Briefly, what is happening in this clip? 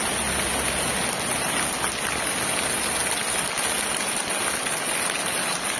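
Heavy rain pouring onto rock: a dense, steady hiss of countless drops splashing on wet stone.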